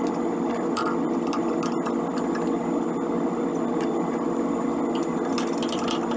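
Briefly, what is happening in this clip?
A steady machine hum throughout, with scattered light metallic clicks and clinks as a muffler and metal parts are handled on a small engine.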